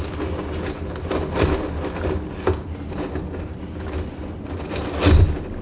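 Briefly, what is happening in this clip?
Clay pebbles shifting and clicking against a glass vase as hands push plant stems in among them, with leaves rustling.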